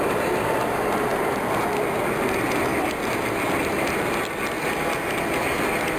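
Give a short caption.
G-scale model train's wheels and cars running on track, heard from a camera riding on the train.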